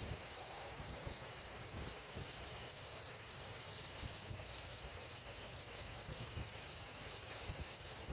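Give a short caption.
Steady, high-pitched chorus of night insects trilling continuously.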